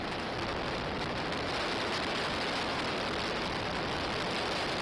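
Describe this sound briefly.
Helicopter engine and rotor noise from on board, loud and steady, as the helicopter comes in low over the field to land.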